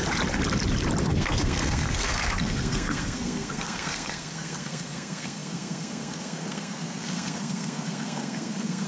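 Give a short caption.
Water splashing and lapping against the hull of a small paddle craft on the open sea, with scattered little splashes.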